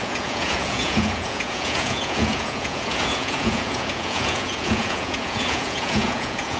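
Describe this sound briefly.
Mechanical sedge-mat looms running.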